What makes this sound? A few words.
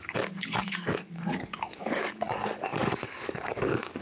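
ice crunching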